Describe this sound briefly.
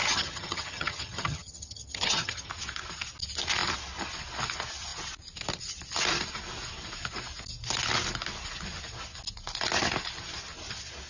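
Pink reformed gym chalk blocks crunching and crumbling as fingers crush them and squeeze the loose powder.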